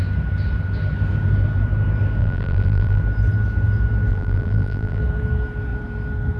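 Radio-controlled model boat's motor giving a thin, steady high whine while the boat cruises, over a steady low outdoor rumble that is the loudest sound.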